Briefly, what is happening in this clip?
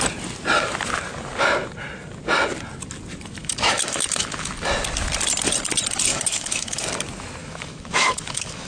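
Ice axe and crampon strikes into frozen-waterfall ice, sharp and irregular, with the climber's hard panting breaths between them. Climbing gear clinks now and then.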